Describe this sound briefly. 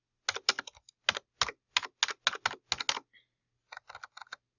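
Computer keyboard being typed on: a few scattered keystrokes.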